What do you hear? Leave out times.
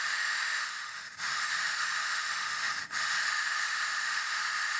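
ORCA Blitreme 3 brushless RC motor spinning a load motor through a 41-tooth gear on a test dyno, a loud steady whine with gear noise during an automatic motor test run.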